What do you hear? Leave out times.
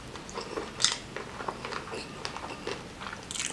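Close-miked chewing of a mouthful of nasi Padang eaten by hand: a dense run of wet mouth clicks and crunchy bites.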